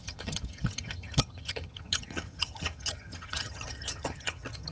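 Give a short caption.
A man chewing and biting mouthfuls of chicken biryani eaten by hand, with many short crunches and clicks.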